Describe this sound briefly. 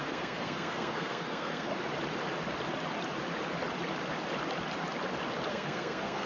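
Shallow rocky stream flowing over and between boulders: a faint, steady babble of water.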